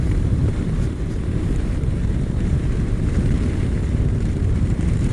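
Honda NC700X parallel-twin motorcycle cruising at a steady pace: an even low engine drone mixed with wind and road noise on the on-board camera's microphone, with no sudden changes.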